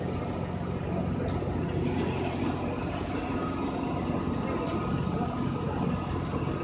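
Electric pipe threading machine running with a steady motor drone.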